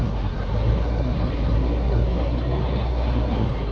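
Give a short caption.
Land Rover LR4's engine running low and steady on an off-road trail.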